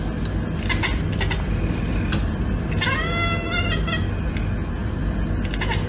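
A Sphynx cat gives a single meow about two and a half seconds in, rising at the start and then held for about a second. A few short clicks come before it, over a steady low hum.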